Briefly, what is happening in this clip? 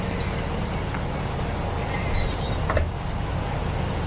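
Outdoor ambience: a steady low rumble of wind on the microphone.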